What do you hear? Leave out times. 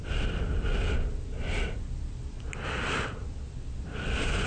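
Soft breathy sounds from a person's mouth close to the microphone: four breaths or whispers.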